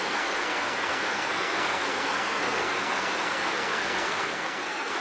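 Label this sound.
rain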